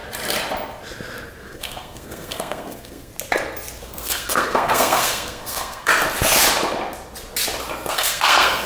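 Light clatter and rustling as a BMX wheel with a freshly mounted tire is handled and a floor pump's hose is fitted to its valve, with a sharp click about five and a half seconds in.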